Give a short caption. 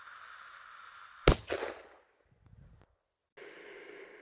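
A Dum Bum firecracker's fuse hissing steadily.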